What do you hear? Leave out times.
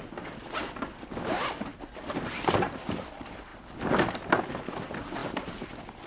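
Rustling, swishing and scraping of heavy fabric and a rolled folding-kayak skin being worked into a black travel bag, with irregular short thumps and scuffs from handling.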